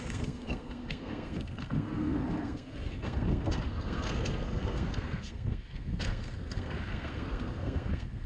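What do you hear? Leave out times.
Mountain bike rolling down a dirt trail: wind buffeting the GoPro Hero 7's microphone over the rumble of the tyres, with the bike clattering and ticking over the bumps.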